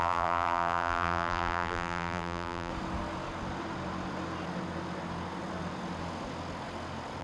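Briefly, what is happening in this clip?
Freeway traffic passing over the steady hum of idling engines.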